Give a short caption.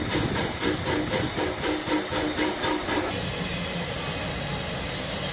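Pt47 steam locomotive hissing loudly as it pulls away with steam from the cylinders.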